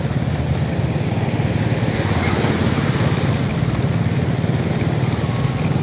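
Motor scooter engine running steadily while riding through shallow floodwater, with a steady rushing hiss of water spray and wind.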